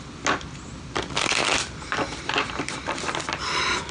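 A deck of tarot cards being shuffled by hand: a single snap, then a louder flurry of rapid card slaps around one and a half seconds in, followed by lighter scattered card clicks.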